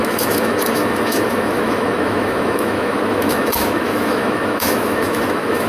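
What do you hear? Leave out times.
Utility knife cutting around an amber plastic medicine-tonic bottle: steady scraping of the blade on the plastic with a few sharp clicks.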